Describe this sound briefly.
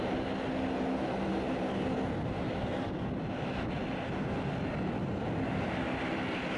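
Bombardier Dash 8 Q400 turboprop taxiing close by, its two engines and six-blade propellers running at taxi power: a steady drone with several held low tones.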